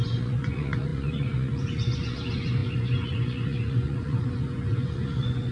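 Steady low outdoor background hum, with brief high bird chirping about one and a half seconds in and again near the end.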